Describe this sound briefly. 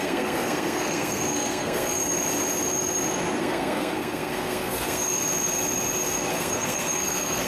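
Bombardier R142 subway car running through a tight curve, heard from inside the car: a steady rumble of wheels on rail.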